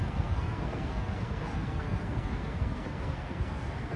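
Street ambience: a low, uneven rumble with wind buffeting the microphone, and no single sound standing out.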